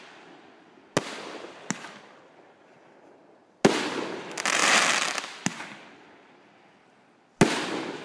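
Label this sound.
firework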